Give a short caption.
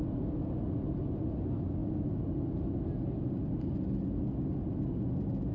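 Steady cabin noise of a jet airliner in flight, heard from inside the cabin: an even, low rumble of the engines and airflow that does not change.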